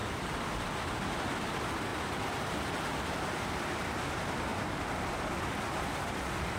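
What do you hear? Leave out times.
Heavy rain falling on corrugated tin roofs in a strong windstorm: a steady, dense hiss.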